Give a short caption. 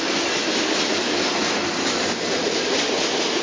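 Freight cars of a long freight train rolling steadily past: steel wheels running on the rails with a continuous rumble and clickety-clack, and a faint steady wheel squeal underneath.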